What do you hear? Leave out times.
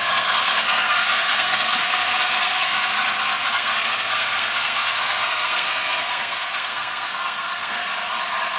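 HO scale Bachmann Spectrum 2-6-0 model steam locomotive and its freight cars running on model track: a steady whir from the locomotive's motor and gears with the clatter of wheels on the rails.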